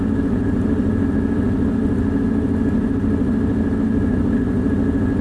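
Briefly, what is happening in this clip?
Steady background hum, unchanging, with a faint thin high whine held over it.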